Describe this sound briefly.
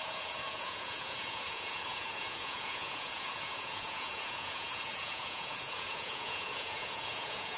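Horizontal band sawmill cutting lengthwise through a large timber log: the running blade in the wood gives a steady, high hiss.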